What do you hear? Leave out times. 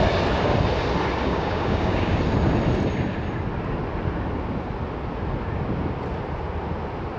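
Amtrak diesel passenger train passing close by. A steady low engine drone comes first as the locomotives approach.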